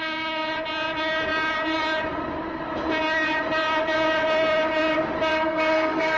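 A train's horn held in one long, steady blast.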